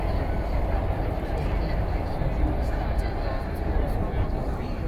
Jing'an District, Shanghai - Line 2(Shanghai Metro)
from Jing'an Temple Station to People's Square Station, Binaural recording, Zoom H6+ Soundman OKM II
Shanghai, China, 23 November 2013